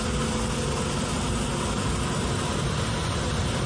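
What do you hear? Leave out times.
Bucher CityCat 5006 compact street sweeper running with its sweeping gear lowered: a steady engine hum under a broad hiss, changing little throughout.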